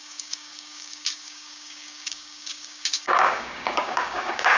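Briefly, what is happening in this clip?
Paper sticker labels being pressed and smoothed onto glass jars: light crinkling and rubbing.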